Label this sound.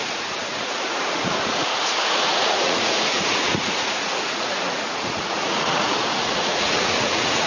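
ocean waves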